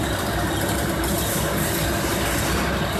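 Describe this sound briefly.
Corrugated metal sprinkler hose manufacturing machine running: a loud, steady mechanical din with a high hiss that swells and fades.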